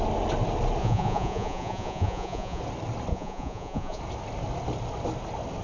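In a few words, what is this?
outboard motor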